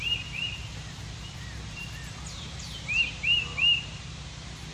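A bird singing short phrases of three quick rising-and-falling notes, once at the start and again a little past the middle, over a steady low outdoor rumble.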